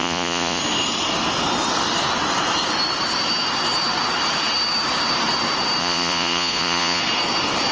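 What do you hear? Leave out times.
The two stacked Rolls-Royce Avon turbojets of an English Electric Lightning F.6 running as it taxis: a steady, loud jet whine over a dense rush of jet noise.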